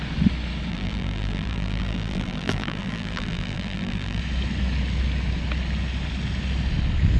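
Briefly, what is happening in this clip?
Wind rumbling on the microphone.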